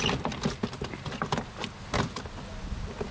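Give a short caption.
Irregular knocks, rustling and splashing as fish are handled in a plastic bag and a plastic weigh-in basket, over a low rumble of wind on the microphone.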